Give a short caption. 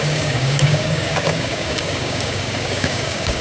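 Scattered light clicks and taps, like small hard parts being handled.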